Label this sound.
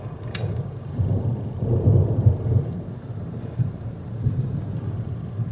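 thunder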